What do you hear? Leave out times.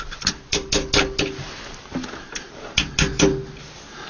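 Hammer blows on steel, in bursts of several quick strikes with a ringing metallic tone, driving a thin shim into the splined hub of a tractor's three-point-lift arm.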